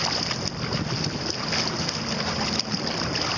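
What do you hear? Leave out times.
Water rushing and splashing along the hull of a tandem racing kayak under way, with irregular splashes from the double-bladed paddle strokes and wind buffeting the microphone.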